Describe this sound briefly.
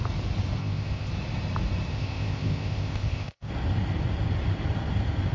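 Truck engine running with a steady low rumble, heard from inside the cab.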